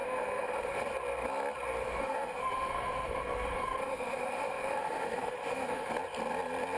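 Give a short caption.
Honda CR125's two-stroke single-cylinder engine.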